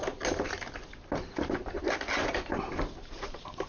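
Old metal and ceramic spare parts being set back into a wooden box: a run of small knocks, clicks and clatters.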